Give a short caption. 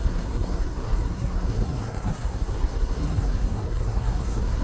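Harley-Davidson Low Rider S V-twin running steadily at cruising speed, mixed with a steady rush of wind and road noise on the rider's microphone.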